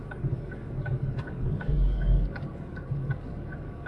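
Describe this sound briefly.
Ford Focus 100 bhp petrol car driving.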